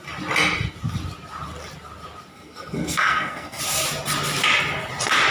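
Intermittent knocks and scrapes from plastering tools and materials being handled during skim-coat work, loudest near the end.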